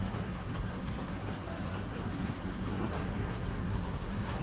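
Steady low hum and street noise, with indistinct voices.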